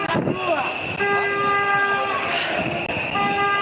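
A horn sounding two steady, even-pitched blasts, each about a second long, with voices in the street around it.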